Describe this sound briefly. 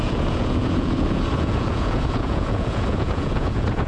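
Steady wind noise on the microphone of a moving motorcycle, with the motorcycle's engine faintly running underneath.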